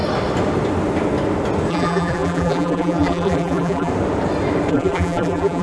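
Steady, loud rumbling roar that fills the echoing escalator hall of a deep underground railway station.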